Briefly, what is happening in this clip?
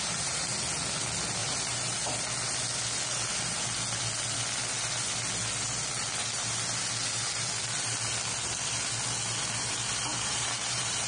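Chicken pieces sizzling steadily on the wire rack of an electric grill, fat and juices hissing over the hot heating elements.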